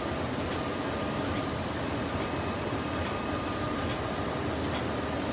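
Automatic kitchen towel roll packing machine running: a steady mechanical din of its drives and conveyors, with a faint steady whine and a few light clicks from the mechanism.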